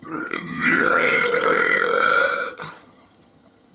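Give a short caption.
A young man burping on and on.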